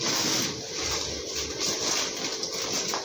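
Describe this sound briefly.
Rustling and pattering with a few light clicks and knocks, in uneven swells: a cup of sugar being scooped and measured out.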